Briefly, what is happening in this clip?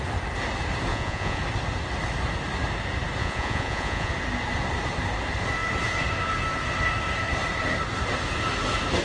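Amtrak Northeast Regional passenger train running at speed, heard from inside the rear car.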